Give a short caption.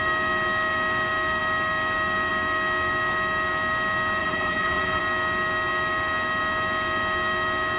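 Service fan running at a constant speed. It makes a steady whine of several fixed pitches, strongest in the upper-middle range, over an even rush of air, with no change in speed or level.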